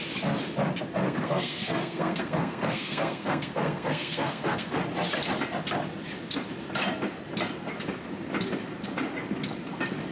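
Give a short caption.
GWR 5700 Class pannier tank steam locomotive working a train of coaches past.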